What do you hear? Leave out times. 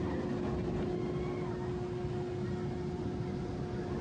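A B&M sit-down roller coaster's lift hill chain drive running: a steady hum over a low mechanical rumble.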